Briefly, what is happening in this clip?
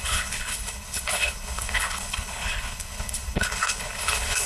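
Rice and water being swished about in a metal mess tin.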